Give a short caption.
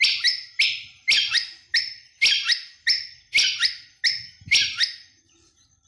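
Caged female common quail calling.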